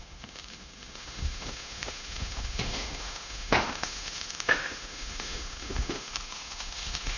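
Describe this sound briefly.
Shashlik skewers sizzling on the grill: a steady hiss with scattered sharp clicks and knocks.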